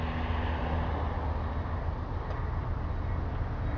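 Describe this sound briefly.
Diesel freight locomotive approaching from a distance: a steady low rumble that grows gradually louder.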